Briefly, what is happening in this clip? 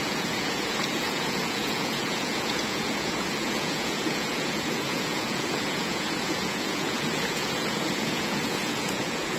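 Steady rush of flowing river water at an even level.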